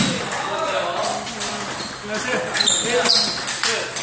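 Table tennis rally: the plastic ball clicking sharply off the paddles and the table, three quick hits about half a second apart in the second half, with voices in the background.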